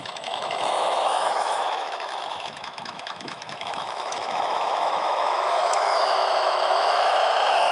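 The PRC QX-4 mini rock crawler's simulated truck-engine sound, following the throttle. It drops back toward idle over the first few seconds, then revs up again about halfway through and holds a steady higher note.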